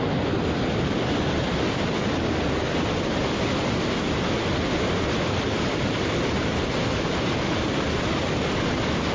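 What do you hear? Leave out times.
Rushing water of a trout river: a steady, loud noise with no rhythm.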